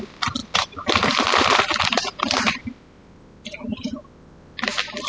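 Close crinkly rustling and crunching, as of a material being crumpled and handled, in a dense spell about a second in, then a brief pause and sparser short bursts.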